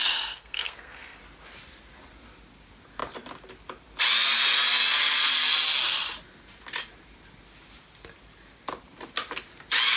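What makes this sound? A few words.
power screwdriver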